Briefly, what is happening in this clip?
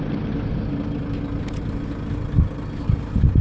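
Motorbike engine idling steadily under the rider.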